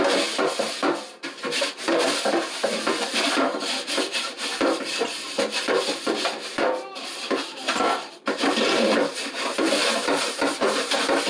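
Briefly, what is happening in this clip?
Water splashing at a kitchen sink.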